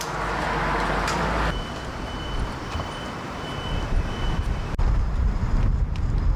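Street traffic noise with a few clicks, then a thin steady high tone, and from about four seconds in heavy wind rumble on the microphone as a motor scooter rides along the street.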